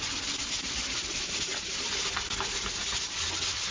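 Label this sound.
sandpaper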